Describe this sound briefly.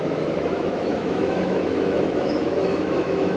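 City transit bus heard from inside the passenger cabin: a steady engine hum while the bus stands still.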